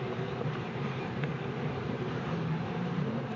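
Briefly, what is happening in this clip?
A pack of racing jet skis running hard as they pull away from a beach start. Several engine tones overlap, slowly rising and falling, over a steady wash of engine noise.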